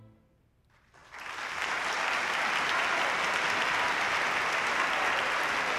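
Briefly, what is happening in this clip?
A concert-hall audience applauding at length as an orchestral piece ends.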